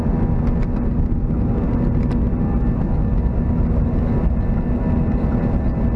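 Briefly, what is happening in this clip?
Cabin noise of an Airbus A320-232 on the ground, heard from a window seat over the wing: its IAE V2500 turbofan engines running steadily at low power with a deep rumble and a steady hum.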